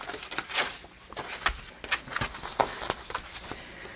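Folded sheets of printed paper being handled: a sheet pulled from a stack and slipped into another, heard as a string of short paper rustles and light taps.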